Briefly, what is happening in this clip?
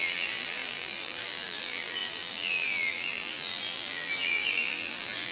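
Several birds calling, with many short overlapping chirps and whistles and now and then a louder call, over a steady background hiss.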